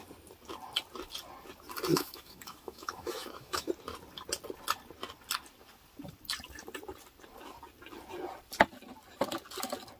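Chewing and lip-smacking of people eating pork dinuguan: irregular wet mouth clicks and smacks, with one sharper click about eight and a half seconds in.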